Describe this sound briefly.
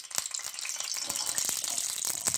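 Hot ghee sizzling in a stainless steel pan on a gas burner, a steady high hiss with frequent irregular crackles and pops.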